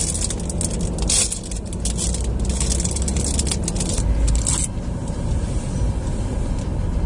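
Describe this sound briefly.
Plastic bread wrapper crinkling and rustling as it is opened by hand, over a low steady vehicle rumble inside a car.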